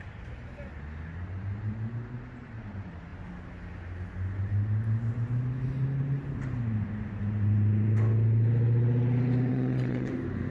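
An engine running, its pitch rising and falling a few times as it speeds up and slows, loudest and steadiest about eight to ten seconds in.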